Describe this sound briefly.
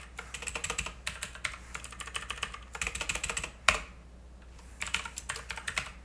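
Typing on a computer keyboard in quick bursts of keystrokes while a terminal command is edited.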